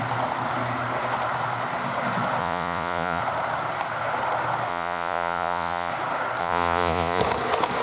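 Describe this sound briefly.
Model train running on the layout track: a steady whir of wheels and motor.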